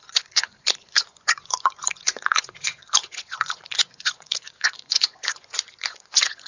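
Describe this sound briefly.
Bubble gum being chewed.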